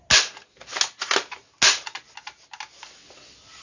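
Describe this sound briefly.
Plastic toy guns being handled and worked.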